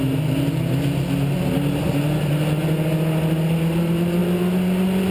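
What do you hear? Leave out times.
Dirt-track race car engine heard from inside the cockpit, pulling hard under racing load.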